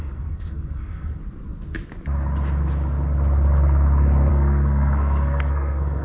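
A low engine drone made of steady tones, starting suddenly about one and a half seconds in, swelling and then easing off.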